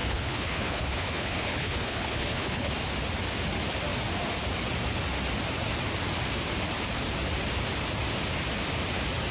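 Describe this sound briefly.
Rushing mountain stream tumbling over rocks in white-water rapids, a loud steady roar of water.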